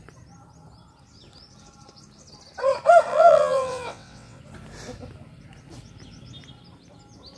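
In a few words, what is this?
rooster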